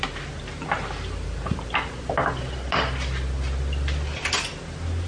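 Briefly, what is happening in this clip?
Light clicks and taps of a metal spoon and a glass jar being handled on a kitchen counter, with the spoon knocking against a plastic yogurt tub. There are about half a dozen separate taps.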